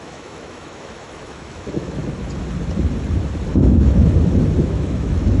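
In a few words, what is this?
rumble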